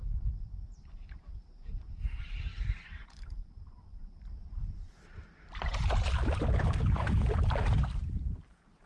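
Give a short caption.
Irregular low rumbles of wind buffeting the microphone.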